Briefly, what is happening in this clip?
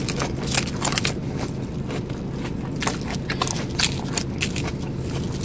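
Close-up chewing and crunching of a dressed lettuce and boiled-egg salad, with irregular sharp clicks of a fork picking at a plastic clamshell container, over a steady low hum.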